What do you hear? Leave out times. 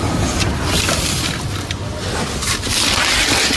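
Rustling and handling noise as a person climbs into the back seat of a car.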